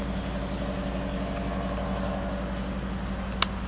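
A steady low mechanical hum with a constant pitch, like an idling engine, and a single sharp click near the end.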